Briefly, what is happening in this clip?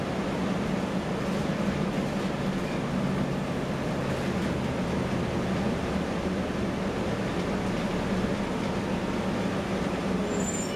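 Cabin noise inside a 1998 Nova Bus RTS city bus: its diesel engine drones steadily under a constant rumble and rattle.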